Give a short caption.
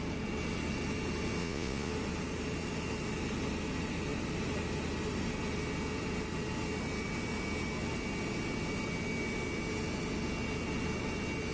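Steady in-flight cabin noise of a passenger aircraft: engine drone and rushing air with a few faint steady whining tones, unchanging throughout.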